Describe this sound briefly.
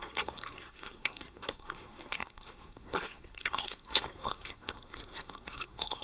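A person chewing bubblegum: a continuous, irregular run of mouth smacks and clicks.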